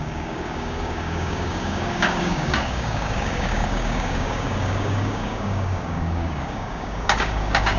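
A convoy of gendarmerie vans and cars driving slowly past, a low engine rumble that swells and eases. Two pairs of short sharp knocks come through, one pair a little over one and a half seconds in and the other about seven seconds in.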